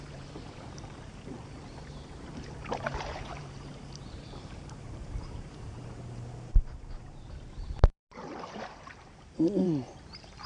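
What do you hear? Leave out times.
Kayak paddle strokes swishing and dripping in calm water from a sit-on-top kayak.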